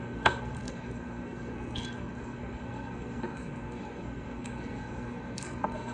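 Metal spoon scooping soft steamed buns soaked in coconut milk, with wet squishing and light clicks of the spoon against the plate; one sharp clink about half a second in is the loudest. A steady low hum runs underneath.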